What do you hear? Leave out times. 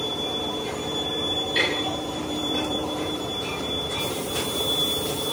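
Compressed-air spray gun hissing in long bursts as it sprays a coating into a casting mould, over a steady machine hum with a thin high whine.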